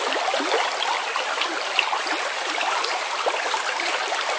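Small ripples of river water lapping at a muddy bank, a steady soft wash with many small splashes.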